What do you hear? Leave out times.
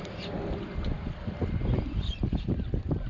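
Strong wind buffeting the microphone.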